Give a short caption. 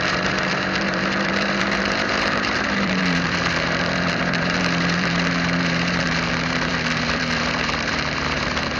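Vehicle engine running while driving.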